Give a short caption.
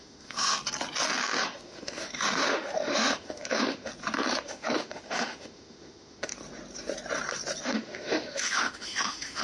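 Hard, frost-coated ice being bitten and chewed up close: dense, rapid crunching and cracking.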